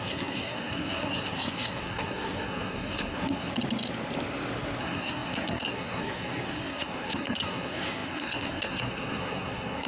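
Scattered light clicks and scrapes of a fillet knife cutting a yellow jack on a fillet table.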